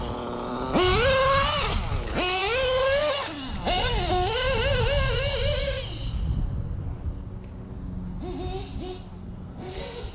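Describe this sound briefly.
O.S. B7TT nitro engine with a Hipex 2108 tuned pipe, in an RC buggy, run at high revs in several full-throttle bursts. The pitch climbs as it accelerates and falls away as it lets off or passes by.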